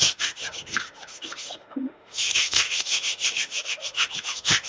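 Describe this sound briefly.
Sandpaper rubbed quickly back and forth along a steel kitchen knife blade to sharpen it: a fast run of rasping strokes, broken by three short pauses.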